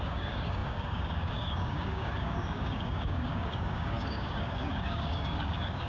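Open-air background noise: a steady low rumble with a light hiss and faint, scattered distant sounds, with no single event standing out.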